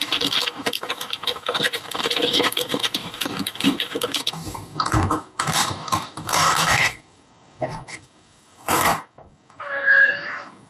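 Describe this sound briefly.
Restored vintage Bon Clou can opener cutting around a tin can lid: quick, steady clicking of its toothed wheel as the key is turned, with a few louder clicks and knocks as it is handled and fitted on and taken off.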